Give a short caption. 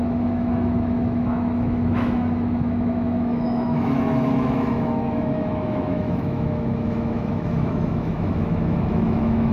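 Class 110 electric locomotive hauling a train of coaches away from a station platform.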